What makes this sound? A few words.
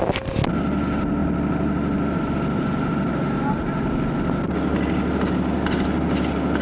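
machine hum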